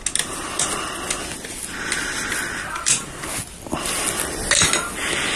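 A screwdriver turning the screw of a motorcycle battery's positive terminal to clamp a wire: small scattered metal clicks and scrapes, with a few sharper ticks.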